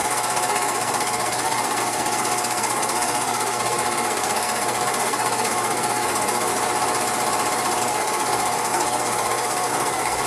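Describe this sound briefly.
Film projector running: a steady, rapid mechanical clatter with a constant hum, unchanging throughout.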